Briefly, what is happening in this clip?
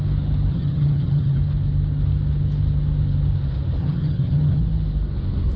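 Car engine running with a steady low drone, heard from inside the cabin.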